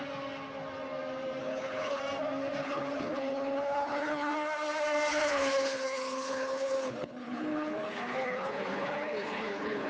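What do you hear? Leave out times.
Súper TC2000 touring car engines at racing speed through a corner, one car after another, the pitch falling on braking and rising again on the throttle.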